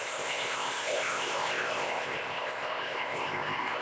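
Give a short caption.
Walnut-peeling machine running steadily: its electric motor turns the drum while water sprays inside, giving a loud, even mechanical rush over a low hum.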